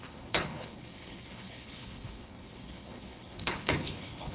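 Sharp clicks and knocks of a 3D-printed plastic whistle toy being handled and set down on a table: one click about half a second in, then a few knocks near the end. A faint hiss lies underneath, and no whistle sounds.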